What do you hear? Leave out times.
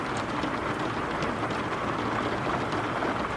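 Steady rain falling, a constant even hiss with scattered faint drop ticks.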